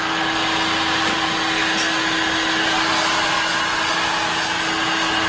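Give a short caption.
Steady rushing noise of ocean surf breaking along a beach.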